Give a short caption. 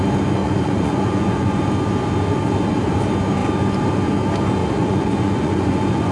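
Steady cabin drone of an ATR 72-500's two Pratt & Whitney PW127 turboprop engines and propellers, heard inside the passenger cabin as the aircraft climbs after takeoff. A constant low hum with a faint steady higher tone over it.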